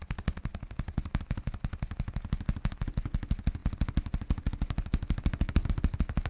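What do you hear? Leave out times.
Hands tapping rhythmically on a bare back in percussive massage.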